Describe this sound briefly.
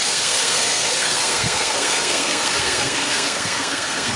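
A steady rushing hiss that starts suddenly.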